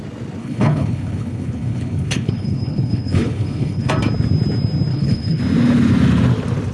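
Dump truck's diesel engine running as the tipper body comes down and the truck moves off, with a few sharp knocks in the first half. About five and a half seconds in there is a louder rushing stretch lasting about a second.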